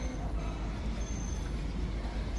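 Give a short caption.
Steady city street noise: a low traffic rumble with a few faint, brief high-pitched squeaks.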